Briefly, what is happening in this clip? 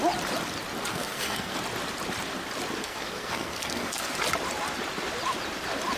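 Water splashing and sloshing as ostriches bathe in a shallow waterhole, with a steady wash of water and scattered small splashes.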